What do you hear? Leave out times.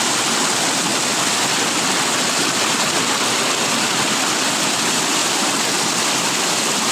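Small waterfall cascading over rocks: a loud, steady rush of splashing water.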